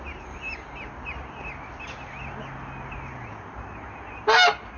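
A peahen gives one short, loud honking call about four and a half seconds in, over a steady run of soft peachick peeps, two or three a second.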